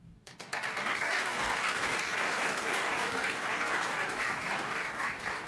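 Audience applauding. It starts suddenly about half a second in and tapers off near the end.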